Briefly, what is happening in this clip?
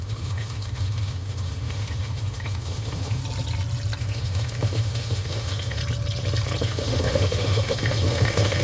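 Water gushing from a PVC outlet pipe through a perforated drain diffuser into a plastic pre-filter bowl lined with filter batting, splashing and churning as the bowl fills.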